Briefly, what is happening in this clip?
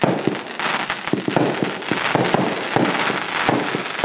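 Fireworks going off.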